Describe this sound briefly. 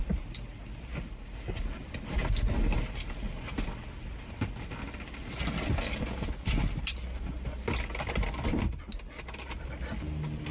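A dog scrambling over the back seat of a parked car toward the front: irregular thumps and knocks of its paws and body against the seats, over a low steady rumble.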